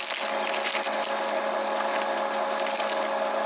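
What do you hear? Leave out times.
A sharp knock on a wooden counter.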